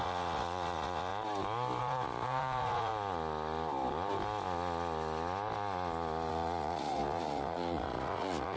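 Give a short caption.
Two-stroke chainsaw running under load as its bar rips lengthwise through a jackfruit log. The engine pitch keeps wavering up and down as the chain bites and frees in the cut.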